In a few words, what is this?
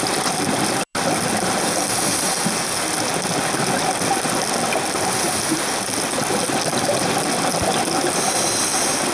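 scuba bubbles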